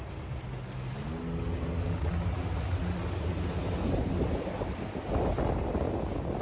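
Outboard motor of an inflatable coach boat running and speeding up about one and a half seconds in. Wind on the microphone and rushing water grow louder through the second half.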